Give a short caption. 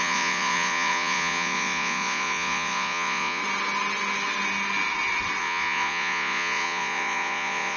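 Small electric spice grinder running steadily with a constant-pitch motor whine as it grinds dried coriander seeds into a coarse powder.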